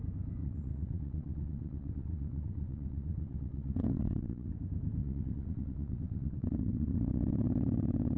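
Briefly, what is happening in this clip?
Triumph Scrambler 1200 XC's 1200 cc parallel-twin engine running at low revs while the bike rolls slowly.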